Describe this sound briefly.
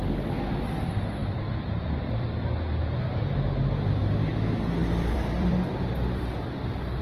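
City street noise.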